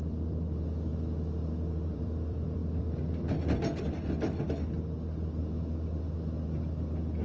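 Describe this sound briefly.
Heavy-equipment diesel engine running at a steady speed.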